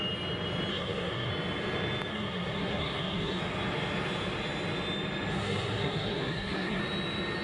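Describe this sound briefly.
AS532 Cougar helicopter's twin turboshaft engines starting up, with several whining tones climbing slowly and steadily in pitch as they spool up. Its main rotor begins to turn.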